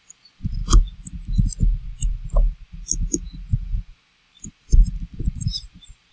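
Typing on a computer keyboard: a quick, irregular run of dull key taps, a short pause, then a second, shorter run.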